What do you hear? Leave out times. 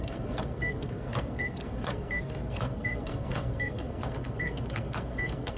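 Plastic clacking of a Panasonic DECT 6.0 Plus cordless handset being rocked quickly back and forth in its charging cradle.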